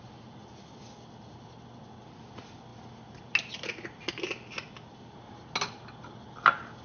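Light clicks and rattles from spice containers and a measuring spoon being handled while seasonings go into the pot. They come in a few short clusters in the second half, after a stretch of faint steady hum.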